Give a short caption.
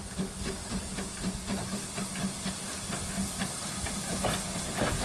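Queensland Railways PB15 class steam locomotive hissing steam.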